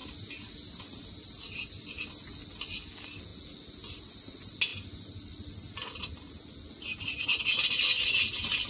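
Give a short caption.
Metal tongs clicking and tapping as fish fillets are lifted off a hot propane-fired cooking disc.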